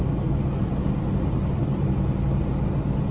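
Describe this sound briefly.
Steady low rumble and hum of an Okinawa Urban Monorail (Yui Rail) car running, heard from inside the car.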